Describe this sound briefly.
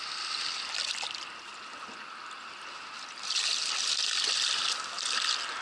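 Water splashing and sloshing as a hooked remora is scooped up in a landing net and lifted out of the river, water pouring and trickling out of the mesh.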